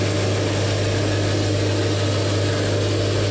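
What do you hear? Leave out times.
Wood-Mizer LT70 Wide bandsaw mill running with its band blade sawing through a log: a loud, steady low hum under a constant hiss.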